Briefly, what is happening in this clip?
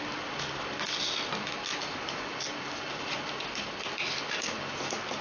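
Scissors cutting through a thin plastic soda bottle around the jelly inside it: faint, irregular sharp snips and clicks.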